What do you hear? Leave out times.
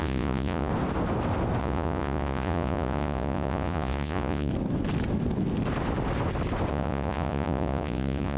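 Heavy wind rushing over the microphone together with the low drone of a Yamaha sport bike's engine cruising in sixth gear at highway speed, steady and loud throughout.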